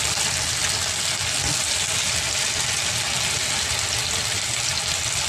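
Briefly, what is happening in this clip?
Chicken pieces glazed with sweet soy sauce sizzling steadily in an open double-sided nonstick grill pan, a continuous frying hiss.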